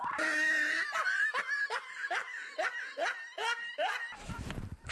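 A person laughing hard: a quick run of short ha-ha bursts, each falling in pitch, followed near the end by about two seconds of rough noise.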